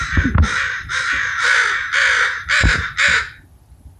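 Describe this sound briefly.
Crows cawing harshly in agitation at a raccoon in the tree.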